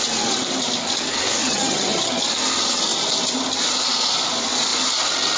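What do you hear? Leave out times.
Electric sander with a 36-grit fiber resin disc, run on slow speed, grinding steadily against the sheet metal of a glued-on wheel-arch patch panel, knocking the seam down to prepare it for body filler.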